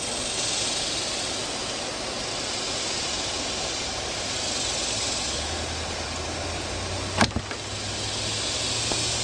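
Steady background hiss, with a low hum joining about five seconds in. One sharp click about seven and a half seconds in, a wire stripper cutting through the insulation of a thin wire.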